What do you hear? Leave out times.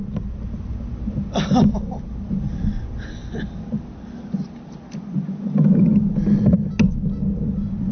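Wind buffeting an action camera's microphone.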